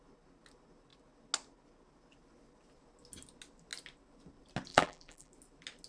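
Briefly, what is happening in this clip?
Ice cubes tipped from a plastic ice bin clattering loudly into a glass pitcher.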